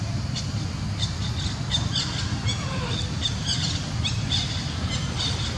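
Small birds chirping in the background: a run of short, high repeated notes, over a steady low outdoor rumble.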